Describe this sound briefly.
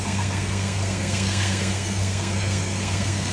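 Kitchen tap running into a sink as chicken wings are rinsed under it: a steady hiss over a low steady hum.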